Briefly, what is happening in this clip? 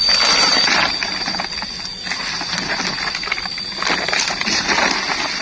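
Silver foil-backed picnic mat crinkling and rustling as it is pulled from its drawstring bag and shaken open.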